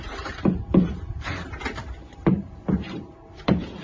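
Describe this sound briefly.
A steel plastering trowel is spreading and pressing mortar onto metal lath. The strokes come as irregular scrapes and sharp clicks, some of them loud, as the blade meets the lath and the mortar hawk.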